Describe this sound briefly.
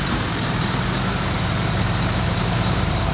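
Off-road 4x4's engine running steadily, its low note shifting a little, under a dense rushing noise.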